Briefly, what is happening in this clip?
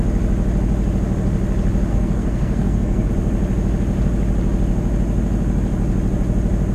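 Sailboat's auxiliary engine running steadily at low revs while the boat motors through the harbor, a constant hum over a low rumble.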